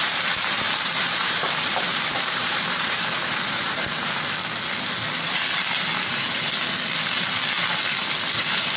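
Chicken feet sizzling and bubbling in a wok in hot oil with a little water added. A steady hiss that eases off slowly, swelling briefly about five and a half seconds in as a spatula stirs them.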